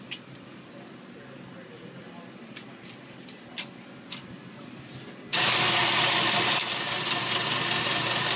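ATM cash dispenser running as it counts out and pushes out a stack of banknotes: a loud, steady mechanical whirring that starts suddenly about five seconds in and stops near the end. A few faint clicks come before it.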